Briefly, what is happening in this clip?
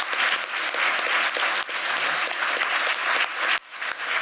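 Lecture-hall audience applauding, a dense steady clapping.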